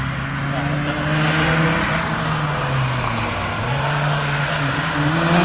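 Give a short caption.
Opel Corsa's C20XE 2.0-litre 16-valve four-cylinder engine driven hard, its pitch rising and falling repeatedly through gear changes and corners.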